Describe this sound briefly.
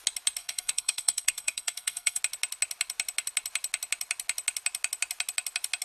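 Model Stirling (hot-air) engine running after its flywheel is flicked into motion, its crank and linkage making a rapid, even mechanical ticking that starts suddenly and holds a steady pace.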